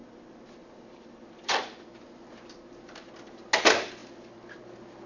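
A door opening with a sharp clack about a second in, then swinging shut with a louder double knock about two seconds later, over a steady low hum in the room.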